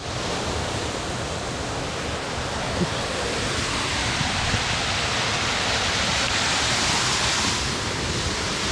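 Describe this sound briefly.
Steady rushing of falling water, an even noise that holds throughout.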